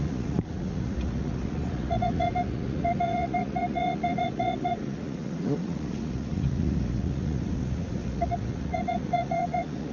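Minelab Equinox metal detector sounding a run of short, same-pitched beeps, then a second run near the end, as it passes over a target it reads as a possible dime. Ocean surf and wind hiss run underneath.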